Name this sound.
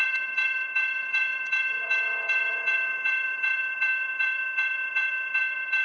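crossing bell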